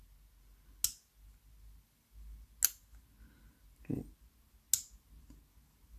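Zarka J45S disc-detainer padlock being picked with a disc-detainer pick: three sharp clicks about two seconds apart, the clicky feedback of the lock's discs as the pick turns them, with a duller knock between the second and third.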